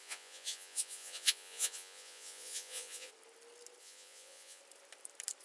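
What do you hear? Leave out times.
Hands handling paper on a desk: soft paper rustling with many scattered sharp clicks and taps as things are picked up and set down.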